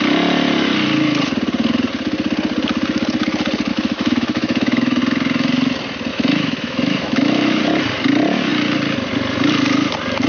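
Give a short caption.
Yamaha WR450F single-cylinder four-stroke dirt bike engine running under load on a rocky climb, the throttle rising and falling.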